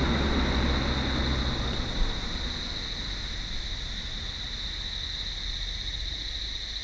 牡丹鄉199縣道1.5K, Mudan Township - sound of cicadas
Beside the road, The sound of cicadas, Small highway in the mountains, Traffic sound
2 April 2018